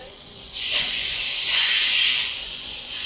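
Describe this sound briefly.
Train passing: a loud hiss with faint high squealing tones.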